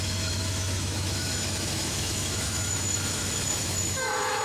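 Diesel locomotives of a freight train, three GE C40-9W units, running with a steady low drone. About four seconds in, a locomotive's air horn starts blowing a multi-tone chord.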